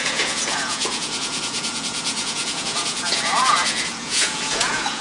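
Salt grinder turned in a steady rasp, with a fast fine grinding rhythm that stops about four seconds in, followed by a couple of sharp ticks.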